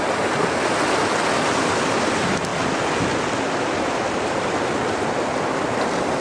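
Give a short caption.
Rushing whitewater of a river rapid around a canoe: a loud, steady roar of churning water, with a few short, sharper hits now and then.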